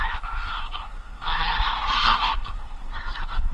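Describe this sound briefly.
A flock of wild geese honking in flight, many overlapping calls in quick succession.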